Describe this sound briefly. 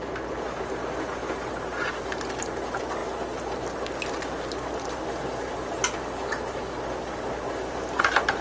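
Hang-on-back aquarium filters running: a steady hiss of trickling water over a low hum. Scattered clicks break it.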